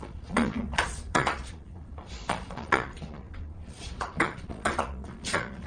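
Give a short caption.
Table tennis rally.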